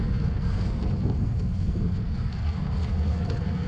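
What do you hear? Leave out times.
Steady wind rumble on the microphone of a moving camera, with a faint steady hum above it and a few light clicks.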